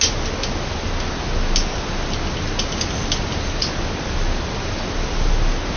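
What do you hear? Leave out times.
Small plastic clicks and snaps of a Transformers Sea Attack Ravage figure's joints as its legs are folded and flipped during transformation, irregular.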